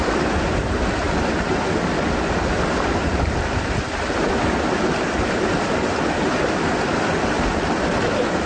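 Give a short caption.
Rushing water of a rocky river, a steady, loud rush of noise with a deep rumble underneath.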